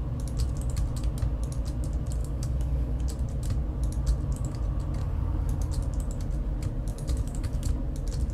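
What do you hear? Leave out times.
Computer keyboard keys and mouse buttons clicking faintly in quick, irregular succession, over a low steady hum.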